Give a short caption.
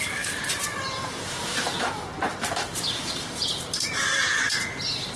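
Washers, lock washers and nuts clinking as they are fitted by hand onto the studs of a VW Beetle gearbox casing, heard as scattered light metallic clicks. Birds chirp faintly now and then.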